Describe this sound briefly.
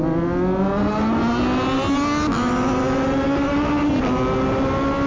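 Kawasaki Z900's inline-four engine accelerating hard through the gears.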